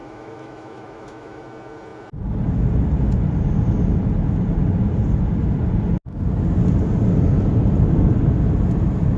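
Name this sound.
car interior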